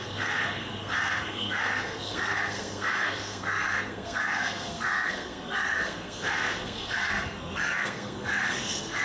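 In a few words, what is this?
crow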